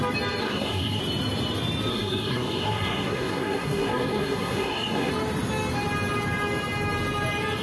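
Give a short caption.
Dense, slow-moving city traffic: a steady engine and road noise bed under near-constant overlapping vehicle horns, many short toots and longer blasts at different pitches.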